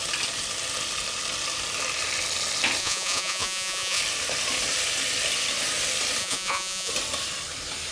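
Raw mutton pieces sizzling in hot oil with fried onions and whole spices in a stainless steel pressure cooker, making a steady frying hiss. A spatula stirs them, with a couple of short scrapes against the pot partway through.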